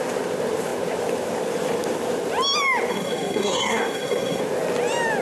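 A 16-day-old kitten mewing while being handled: two high calls in the middle, each rising then falling in pitch, and a fainter one near the end.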